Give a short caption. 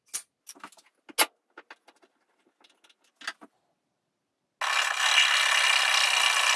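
A hand fretsaw cutting shapes out of a wooden board, a steady rasping in long stretches broken by short gaps.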